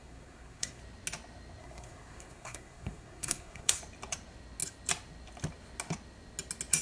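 Irregular sharp clicks and taps of small tripod parts and tools being handled on a table, with a cluster of quicker clicks near the end.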